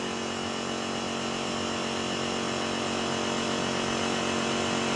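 Workshop air compressor running steadily, a continuous mechanical drone with a thin high whine, slowly growing a little louder.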